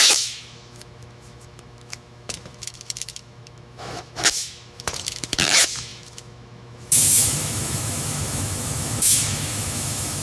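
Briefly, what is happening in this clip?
Short bursts of pressurised spray hissing.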